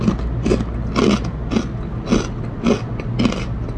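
A man chewing a mouthful of kettle-cooked ridged potato chips: a crunch about twice a second, the loudest about a second in.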